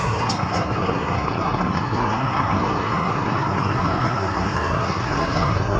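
Heavy diesel vehicle engine running steadily, with a short hiss right at the start.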